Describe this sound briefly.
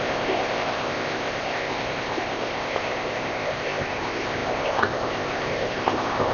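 Small waves breaking and washing up over a sandy shallow shore: a steady rush of surf that swells and eases.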